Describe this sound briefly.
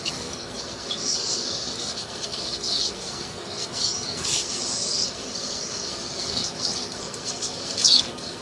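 A feeding flock of pine siskins twittering and calling in quick high chirps.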